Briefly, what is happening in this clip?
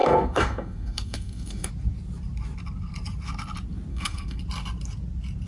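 Metal clicks and sliding scrapes of a Bersa Thunder .22 pistol being field-stripped by hand, the slide worked and taken off the frame. Handling noises come in short clusters.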